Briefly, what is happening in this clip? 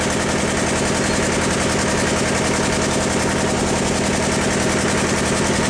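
Steady, unchanging drone of an engine or motor running at a constant speed.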